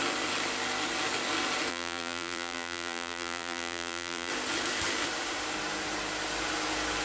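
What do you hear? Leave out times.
Electric jigsaw mounted upside down under a bench table, running steadily as its blade saws through a thin wooden strip: a constant motor whine with the rasp of the blade.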